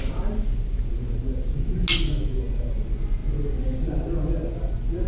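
Faxon FX-19 Patriot pistol being dry-fired. A lighter click comes about two seconds in, then a sharp click near the end as the trigger breaks and the striker falls.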